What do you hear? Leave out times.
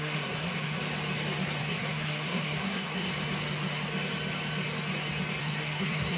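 KitchenAid stand mixer motor running steadily, its whisk beating meringue of egg whites and hot sugar syrup in a glass bowl, whipping it until it cools completely. A constant hum with no change in speed.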